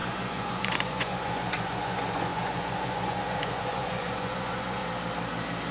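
Newly assembled desktop PC running just after power-on: a steady low hum and fan whir, with a few faint clicks.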